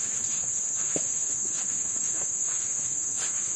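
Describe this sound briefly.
Insect chorus: a steady, high-pitched continuous trill.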